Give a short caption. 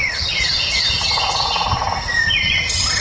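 Wild birds singing and calling.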